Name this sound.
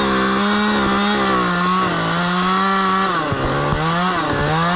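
chainsaw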